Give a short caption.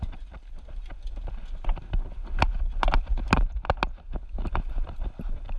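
Irregular clicking and knocking from a camera mounted on a dog, jostling as the dog moves about, over a low rumble of movement on the microphone.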